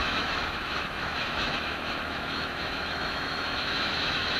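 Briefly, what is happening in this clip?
Steady wind and road noise from a moving vehicle.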